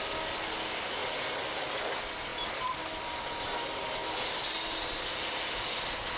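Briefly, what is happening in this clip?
Kobelco SK200 excavator working.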